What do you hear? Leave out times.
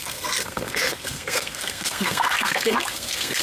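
Water splashing and trickling in a metal basin as whole fish are rubbed and lifted out, water pouring and dripping back off them in uneven splashes.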